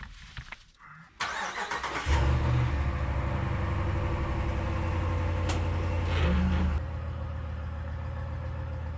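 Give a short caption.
A few light knocks and clicks.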